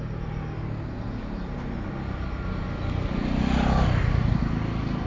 宜蘭市南津里, Yilan County - under the railroad tracks
In the bottom of the track, Traffic Sound, Birds, Trains traveling through
Sony PCM D50+ Soundman OKM II
Yilan County, Taiwan, 26 July 2014